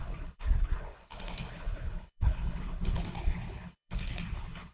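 Computer mouse button clicks: about four short groups of quick clicks, such as double-clicks opening folders, over a low background rumble.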